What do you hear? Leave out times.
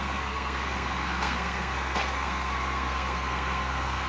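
John Deere 4440 tractor's six-cylinder diesel running steadily while pulling a working round baler, growing louder as the rig draws nearer.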